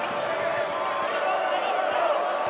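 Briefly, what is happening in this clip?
A basketball being dribbled on a hardwood court, with voices and shouting from the arena crowd and players.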